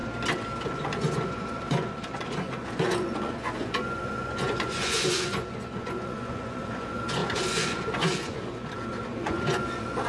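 JCB 3CX backhoe loader's diesel engine running under hydraulic load, with a steady high whine, while its backhoe bucket knocks against bundles of steel rebar. There are repeated short metallic knocks and two longer hissing bursts, about four and a half and seven and a half seconds in.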